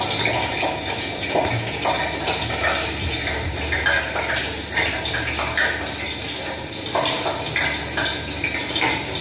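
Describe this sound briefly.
Knife and hands working raw fish in a kitchen, with scattered small clicks and knocks, over a steady rushing like a running tap.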